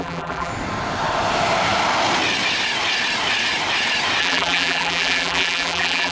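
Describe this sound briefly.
Class 91-hauled InterCity 225 express of Mark 4 coaches passing at speed.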